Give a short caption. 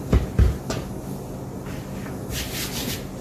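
Hands working pie crust dough on a countertop.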